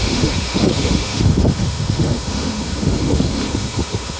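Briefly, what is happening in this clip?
A pot of vegetables in water boiling hard, a dense bubbling hiss with irregular low pops.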